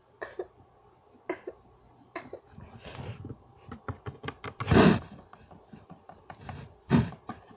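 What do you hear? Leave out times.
Small plastic Littlest Pet Shop figures clicking and tapping as hands move them close to the microphone.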